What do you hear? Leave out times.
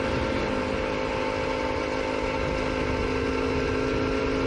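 Bajaj M80's single-cylinder two-stroke engine running steadily under way at a near-constant cruising speed, with wind noise from riding.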